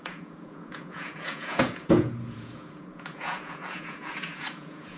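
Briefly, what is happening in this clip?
A pen scraping along a metal straightedge as lines are marked on a thin steel sheet, with rubbing as the straightedge slides over the sheet.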